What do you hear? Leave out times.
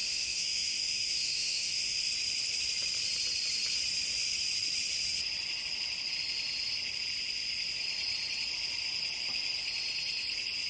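Night chorus of crickets and other insects.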